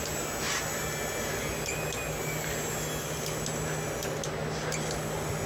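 A steady low electric hum with a few light clicks and taps scattered through it.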